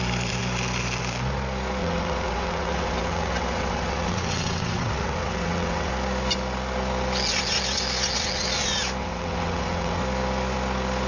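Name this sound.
welding arc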